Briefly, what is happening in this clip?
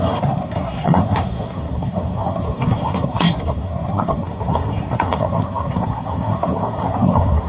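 Mutton karahi simmering in a steel pot, a steady low bubbling.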